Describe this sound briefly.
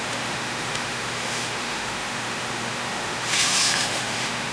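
Steady background hiss with a faint constant hum, broken by a few brief rustles and taps from handling paper and a paintbrush at a table.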